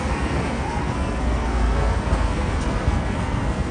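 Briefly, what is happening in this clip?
Busy shopping-street ambience: a steady rumble of road traffic, with faint snatches of passers-by talking.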